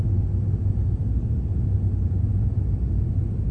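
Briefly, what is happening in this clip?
Steady low rumble inside an airliner cabin on its descent: engine and airflow noise.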